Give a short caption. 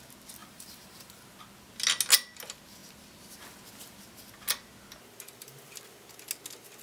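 Small metal axle hardware clinking and clicking as it is fitted by hand onto an electric bike's rear axle.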